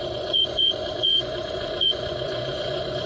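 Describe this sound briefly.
Small electric motors and gearboxes of radio-controlled model construction vehicles whining steadily.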